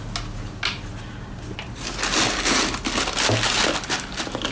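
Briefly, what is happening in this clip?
Tissue paper crinkling and a cardboard shoebox being handled as a pair of white leather Nike Air Force 1 high-tops is packed back into the box.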